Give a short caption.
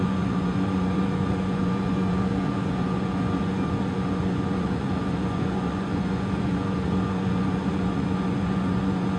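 Cabin noise inside a Bombardier CRJ700 taxiing, its rear-mounted GE CF34 turbofans at low power: a steady hum with a few fixed tones over an even rush of air.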